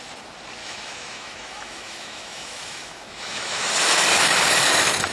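Skis scraping and hissing over packed snow as a racer carves past close by, building from about three seconds in and loudest a second or two later.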